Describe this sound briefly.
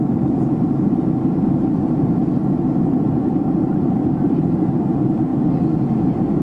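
Steady low drone inside an aircraft cabin in flight: engine and rushing-air noise, unchanging throughout.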